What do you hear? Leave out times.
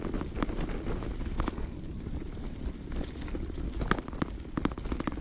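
Low rumble of path noise carried through a microphone's suspension mount while the rig travels over a dirt track, with many irregular sharp clicks of the microphone head tapping against its housing.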